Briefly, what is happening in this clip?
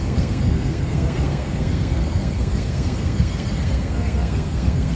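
Birds calling in a tropical aviary over a steady low rumble of outdoor background noise.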